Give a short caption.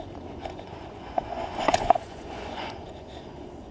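Handling noise on a body-worn camera: clothing rubbing and knocking against the microphone.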